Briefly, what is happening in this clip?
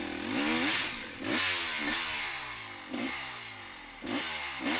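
Dirt bike engine revving up and down over and over as the throttle opens and closes on a rocky trail, with knocks and clatter from the bike over the stones.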